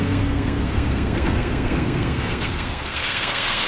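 Transit bus running, heard from inside the cabin as a steady low engine and road drone. About three seconds in, this gives way to the hiss of tires on wet pavement as a bus drives toward the listener.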